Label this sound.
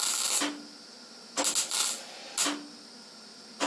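MIG welder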